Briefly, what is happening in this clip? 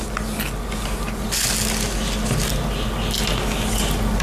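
A person chewing a mouthful of chicken fried rice.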